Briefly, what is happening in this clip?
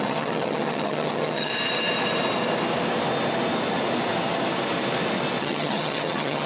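Small copper wire granulator running empty just after being switched on: a steady mechanical running noise from its motor and cutting rotor.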